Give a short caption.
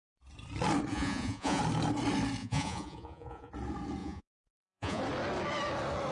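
Dubbed creature roars and growls standing in for the voice of Inostrancevia, a gorgonopsid. They come in two stretches.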